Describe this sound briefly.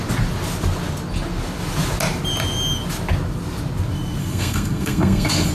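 Traction elevator's sliding car doors and signals.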